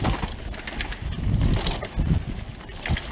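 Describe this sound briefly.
Rockrider 540S mountain bike descending a rough dirt trail at speed, heard from an on-board camera: wind buffeting the microphone in uneven gusts, with frequent clicks, rattles and knocks from the bike over the bumps.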